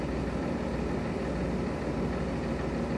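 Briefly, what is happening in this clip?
Semi-truck diesel engine running steadily at idle.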